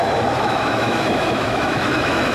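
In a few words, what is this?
tram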